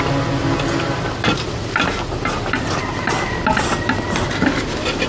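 Eating sounds: utensils clicking and scraping against a plate of stir-fried pho noodles. A run of irregular sharp clicks starts about a second in and thins out near the end.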